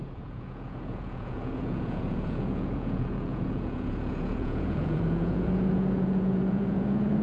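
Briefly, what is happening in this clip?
New Way automated side-loader garbage truck running.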